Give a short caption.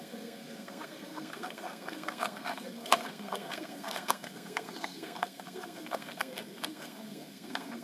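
Plastic model railway coaches handled by hand on the track.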